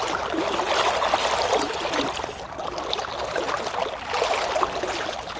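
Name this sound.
water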